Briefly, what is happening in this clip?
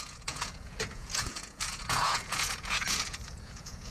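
Irregular clanking, knocking and rattling of metal scrap being handled.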